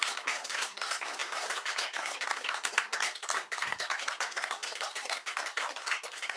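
A small audience and the performers clapping their hands together in steady, dense applause.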